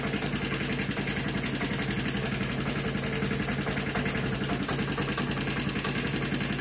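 Vespa scooter's single-cylinder engine idling steadily, with an even, rapid low pulse.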